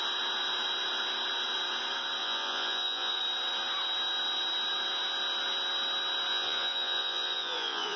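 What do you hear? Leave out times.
Vacuum cleaner running with its hose sucking the air out of a tied plastic garbage bag.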